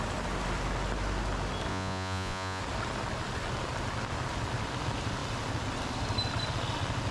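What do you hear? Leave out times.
Heavy rain falling on a wet street, mixed with the rumble of motor traffic, tricycles and cars, passing on the wet road.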